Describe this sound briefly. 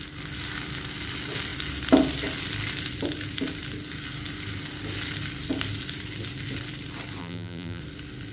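Grated tomato and garlic sizzling in olive oil in a nonstick frying pan while being stirred with a wooden spoon.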